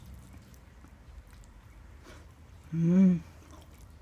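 A woman's short closed-mouth "mmm" hum while chewing, about half a second long and rising then falling in pitch, a little over two and a half seconds in; around it, faint sounds of chewing and of pastry being pulled apart by hand.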